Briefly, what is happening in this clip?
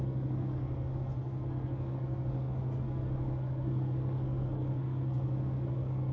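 Mercedes-Benz O530 Citaro Facelift articulated bus heard from inside the passenger cabin while under way.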